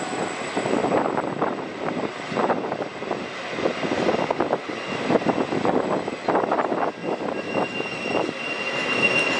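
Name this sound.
freight train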